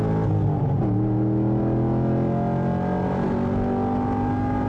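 The LS3 V8 of a 2010 Corvette C6 Grand Sport, heard from inside the cabin, accelerating. Its note climbs, drops with a gear change of the six-speed manual about half a second in, then climbs steadily again.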